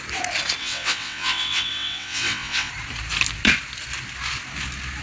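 A machete chopping into bamboo: one sharp chop about two-thirds of the way in, and a fainter knock near the end.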